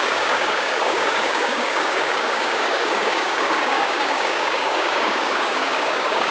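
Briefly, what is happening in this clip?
Melendiz River running over rocks in shallow riffles.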